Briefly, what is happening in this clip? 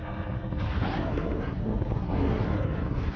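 Wind buffeting an action camera's microphone together with the rumble and rattle of a mountain bike riding fast down a rough dirt trail.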